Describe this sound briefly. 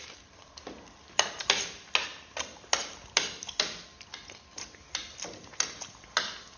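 People eating: chewing grilled pork.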